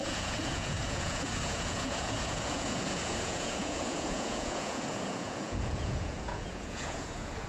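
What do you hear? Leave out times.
Surf washing onto a sandy beach, with wind buffeting the microphone in low gusts.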